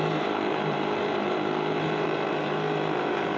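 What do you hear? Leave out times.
Storm T3.5 outboard motor running at speed.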